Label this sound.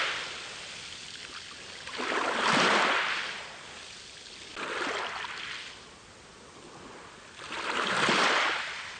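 ocean waves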